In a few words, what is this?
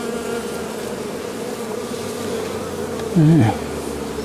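honey bees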